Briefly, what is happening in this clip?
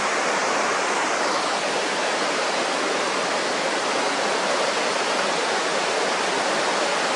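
Akiu Falls plunging into its pool, with the river rushing over rocks below it.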